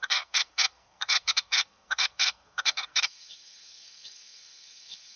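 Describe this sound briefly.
Red-legged partridge calling.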